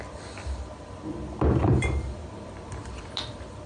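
A large glass jar handled and set down on a table: two dull knocks close together a little before halfway, then a single light click near the end.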